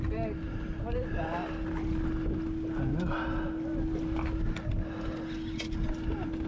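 A boat's engine idling with one steady hum, under a low rumble of wind on the microphone.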